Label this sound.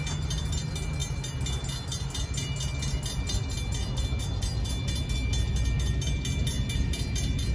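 crossing bell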